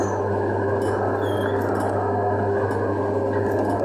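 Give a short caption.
RG Mitchell Thomas the Tank Engine kiddie ride running: a steady mechanical hum and rattle from its motor and drive, with a few faint short squeaks.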